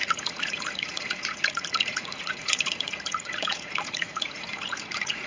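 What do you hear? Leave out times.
Water dripping and trickling onto the surface of a small patio bowl pond: a steady, dense patter of small drops that keeps the surface moving.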